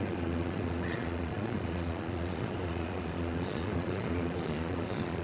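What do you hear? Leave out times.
Steady low drone of a pair of C-130J-30 Super Hercules four-engine turboprops in flight, with several short high bird chirps over it.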